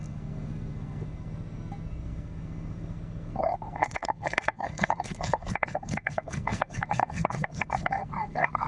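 Whole garam masala being ground on a shil-nora, a flat grinding stone with a stone roller: the roller scrapes back and forth over the slab in quick strokes, about three or four a second. The grinding starts about three and a half seconds in, over a steady low hum.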